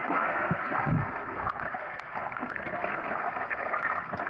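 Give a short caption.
Sound picked up by a camera held underwater while snorkeling.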